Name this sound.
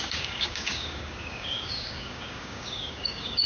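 air rifle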